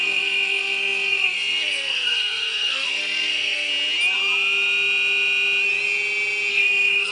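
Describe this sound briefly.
Three of a quadcopter's four brushless motors spinning with a high, steady whine, their pitch sliding down and back up several times as their speed changes.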